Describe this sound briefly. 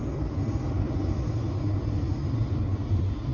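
A Cologne Stadtbahn light-rail car heard from inside while running.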